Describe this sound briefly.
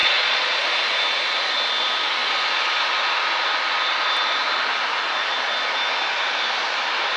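Boeing 787-8's Rolls-Royce Trent 1000 jet engines running at taxi power as the airliner taxis.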